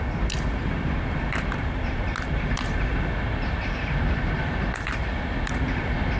Stromovka Park clapping action
clapping action for
ew maps of time workshop in Prague. 3 recordings were synchronized and merged to form this piece.